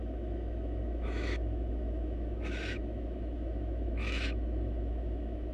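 Barn owl giving short, raspy hissing calls, three times about a second and a half apart. A steady low hum runs underneath.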